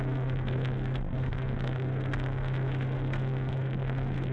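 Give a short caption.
2016 Kawasaki ZX-10R's inline-four engine through a de-catted custom exhaust, held at a steady cruising speed with one constant drone and no revving.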